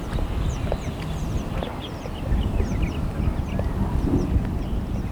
In a small fishing port, Next to the pier, The sound of the tide, Birds singing
Zoom H2n MS +XY